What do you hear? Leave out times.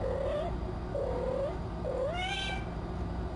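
Cat meowing.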